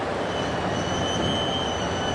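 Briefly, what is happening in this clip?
Heavy hoisting gear straining as a steel oil-drilling derrick is raised.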